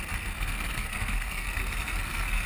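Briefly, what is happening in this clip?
Wind buffeting and road noise on a GoPro HD Hero2 mounted on the outside of a moving car: a steady heavy rumble with hiss.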